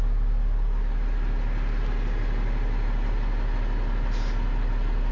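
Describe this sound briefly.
Heavy wrecker's diesel engine idling steadily.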